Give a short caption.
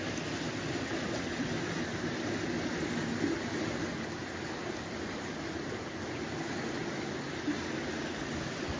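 Shallow river water flowing steadily over a stony riffle, an even rushing babble of water over rocks.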